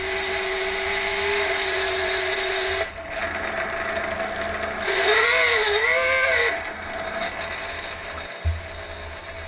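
Small electric draught fan on a model traction engine's chimney whining as it draws air through the freshly lit firebox. The whine is steady for about three seconds, drops away, then comes back louder with a wobbling pitch for a couple of seconds before fading.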